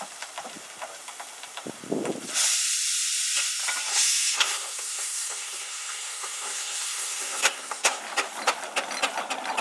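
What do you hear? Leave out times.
Ruston Proctor steam traction engine hissing and chuffing as it drives forward under steam.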